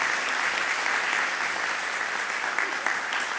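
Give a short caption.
Audience applauding in a reverberant concert hall.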